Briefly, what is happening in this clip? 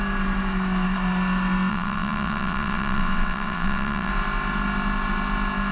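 Suzuki GSX-R sport bike's inline-four engine running at a steady pitch while being ridden.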